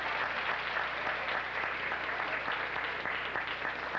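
Large arena crowd applauding, a dense, steady patter of many hands clapping.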